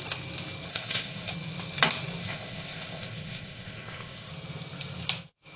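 Sliced onion, garlic, ginger, cashew pieces and whole dried red chillies sizzling steadily in hot oil in a non-stick frying pan. They are being fried until they just change colour. A spoon scrapes and taps against the pan as they are stirred, mostly in the first half, and the sound cuts off suddenly just before the end.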